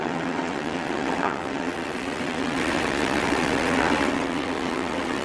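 A car ferry's engines and ventilation running: a steady machinery hum with a constant low tone under an even rushing noise.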